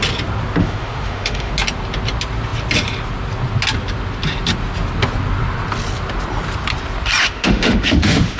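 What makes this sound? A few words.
impact wrench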